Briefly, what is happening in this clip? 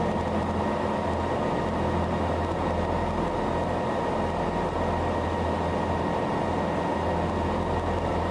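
Passenger boat under way: steady engine drone and rushing water heard on board.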